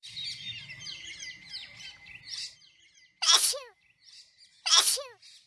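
Birds chirping for the first few seconds, then two sneezes about a second and a half apart, each falling in pitch.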